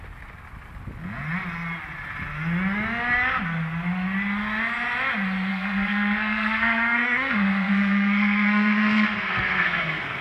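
CPI SMX 50cc two-stroke motorcycle engine being ridden hard, its pitch climbing and dropping back several times as it goes up through the gears, growing louder and then fading near the end. It is running well on a freshly adjusted carburettor. A sharp knock sounds near the very end.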